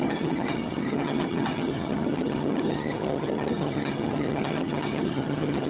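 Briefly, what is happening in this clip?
A train running past close by, its wheels clacking over the track joints.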